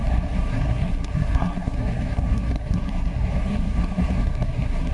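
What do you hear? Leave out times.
Diesel locomotive horn sounding five blasts, heard from inside the cab.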